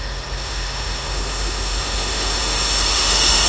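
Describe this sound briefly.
Approaching freight train's diesel locomotive: a steady low engine rumble that grows louder.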